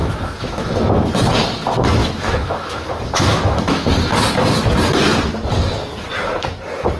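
Boxing gloves thudding on gloves and headgear as two boxers trade punches while sparring, in quick clusters of blows. The blows are thickest in the middle and thin out near the end.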